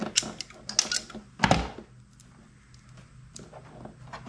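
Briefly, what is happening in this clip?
Hand wire strippers clicking and snapping as insulation is cut and stripped from the ends of a two-conductor wire, with small knocks from handling the tool and wire. A steady low hum runs underneath.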